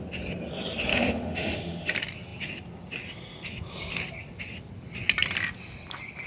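Rust-Oleum aerosol spray-paint can hissing in short, faint bursts, roughly one or two a second, as light passes of paint are sprayed.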